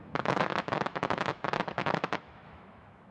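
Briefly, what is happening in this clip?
Aerial firework shells bursting overhead.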